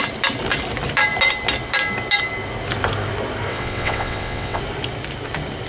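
A metal utensil knocking and clinking against a metal stew pot as vegetables are stirred in. There is a quick run of clinks, some briefly ringing, over the first couple of seconds, then only a quieter steady background.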